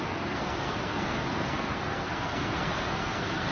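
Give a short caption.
Pacific surf breaking on rocks and a beach below a sea cliff.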